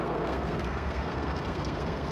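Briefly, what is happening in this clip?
Automatic car wash machinery heard from inside the car's cabin: a steady, loud rushing noise.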